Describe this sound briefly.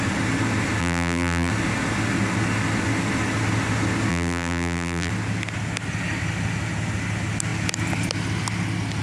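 Chevrolet Silverado 1500 pickup engine idling steadily, with a low even hum that grows gradually fainter.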